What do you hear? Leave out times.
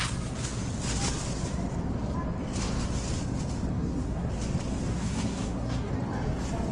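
Metal shopping cart rolling across a hard store floor: a steady low rumble from the wheels.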